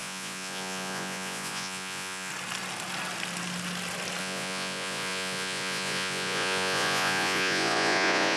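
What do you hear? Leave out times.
Splash pad fountain jets spraying steadily.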